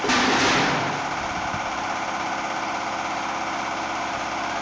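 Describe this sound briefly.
Resistance seam welding machine running with a steady mechanical noise.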